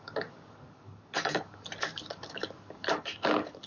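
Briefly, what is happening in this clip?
Small mild-steel parts clinking against one another and the plastic tub as gloved hands move them about in the parts wash.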